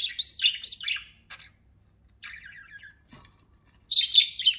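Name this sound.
budgerigar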